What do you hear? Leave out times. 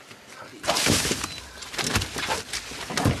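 A few faint clicks.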